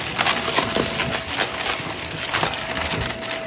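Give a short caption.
Upright vacuum cleaner running over carpet, sucking up glittery debris that clatters and rattles through the head in quick, dense clicks, with a faint steady whine in the background.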